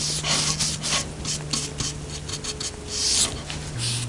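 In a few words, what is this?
paintbrush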